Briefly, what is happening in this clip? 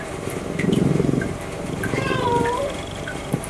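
Domestic cat purring close up, swelling and fading with each breath.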